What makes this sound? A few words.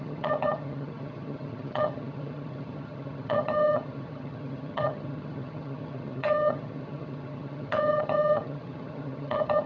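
Morse code tones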